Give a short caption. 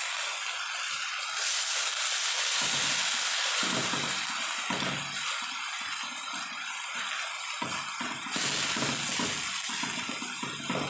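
Fern shoots sizzling in an aluminium wok while a metal spatula stirs them, knocking and scraping against the pan a few times.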